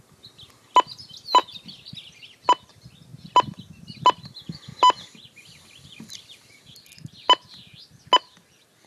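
Key-press beeps from an ICOM IC-706MkIIG transceiver as its buttons are pressed: eight short, identical single-pitch beeps at irregular intervals, two of them close together about four and a half seconds in. Birds chirp faintly in the background.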